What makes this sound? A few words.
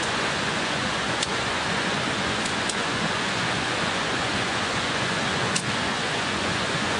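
water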